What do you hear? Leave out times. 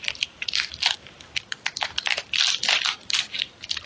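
Plastic lollipop and chocolate-bar wrappers crinkling and tearing as they are peeled off by hand.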